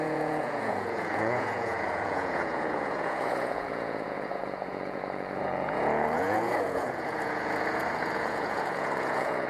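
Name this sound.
brush cutter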